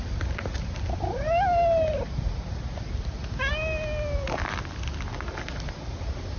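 A cat meowing three times, a couple of seconds apart. Each meow is a drawn-out call of just under a second that rises and then falls in pitch.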